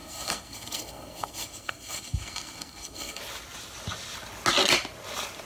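Paper towel rubbing and crinkling against a small plastic lid as it is wiped clean, with a few light plastic clicks. The loudest handling noise comes about four seconds in.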